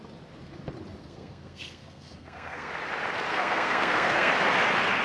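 Audience applauding in a hall. The clapping starts about halfway through, swells to a peak and then dies away near the end.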